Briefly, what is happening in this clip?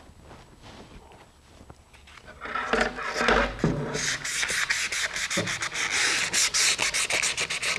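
Rough sandpaper rubbed by hand along the fin root edges of a fiberglass rocket body tube, in rapid back-and-forth strokes that roughen the surface so epoxy will grip.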